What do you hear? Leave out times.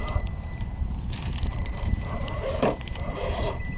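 Axial SCX10 II RC rock crawler climbing over rocks.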